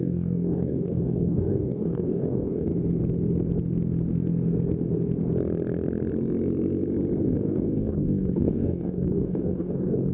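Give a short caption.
Yamaha Factor 150's single-cylinder four-stroke engine heard from the rider's seat, pulling at steady revs with wind rumble on the microphone. The engine note shifts a couple of times as the revs change.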